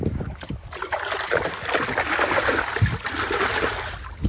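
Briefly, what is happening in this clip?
Wind buffeting the microphone on a fishing boat at sea.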